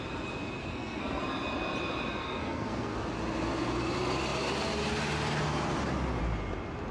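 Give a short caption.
Street traffic with trams on the line: a steady roar of cars.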